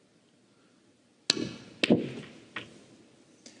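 Snooker shot: the cue tip clicks sharply against the cue ball, and about half a second later the cue ball clicks into a red, which goes on to be potted.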